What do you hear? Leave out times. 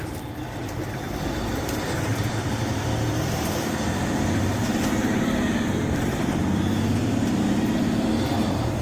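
Mercedes-Benz Citaro C2 city bus's diesel engine running while the bus stands still: a steady deep hum that swells and eases a few times.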